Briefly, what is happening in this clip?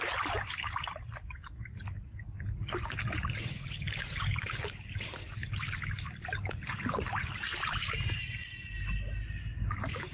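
Water sloshing and splashing as macaques swim and dive in a pool, over a steady low rumble.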